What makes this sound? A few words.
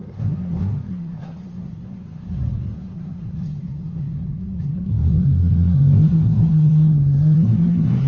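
car burnout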